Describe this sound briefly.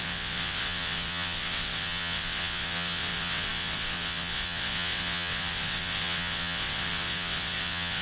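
Cessna 172SP's four-cylinder Lycoming engine and propeller droning steadily in flight, heard from a camera mounted outside under the fuselage, with a steady rush of airflow over it.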